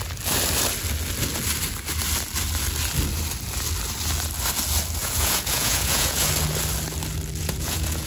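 Gloved hands handling and rubbing dried shrimp: the thin plastic gloves crinkle while the brittle dried shrimp rustle and click, with many small scattered crackles.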